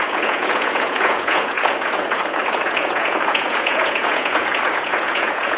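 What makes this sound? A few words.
applause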